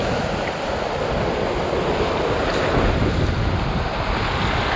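Ocean waves breaking and washing over a rock ledge, with steady wind buffeting the microphone and adding a low rumble.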